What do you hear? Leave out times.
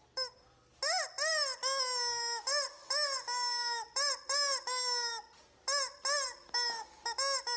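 Yellow rubber screaming chicken toy squeezed by hand over and over, giving a long string of loud squawks that each rise and fall in pitch, some short and some drawn out.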